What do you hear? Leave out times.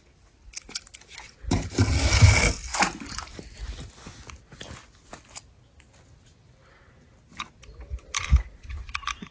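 Small toy cars and play-set pieces being handled: faint scattered clicks and knocks.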